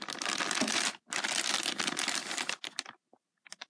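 Thin plastic toy bags crinkling as they are handled, in two spells over the first three seconds, then a few faint ticks.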